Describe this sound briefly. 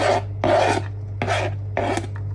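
A knife blade scraping across a plastic cutting board in about seven short, irregular strokes, pushing chopped garlic and ginger off the board. A steady low hum runs underneath.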